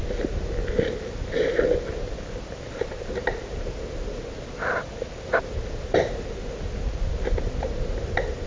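SSG24 spring-powered airsoft sniper rifle, fitted with a Tridos airbrake, fired from about five metres away: a few faint sharp clicks and one louder snap a little past the middle. Wind rumbles on the microphone throughout.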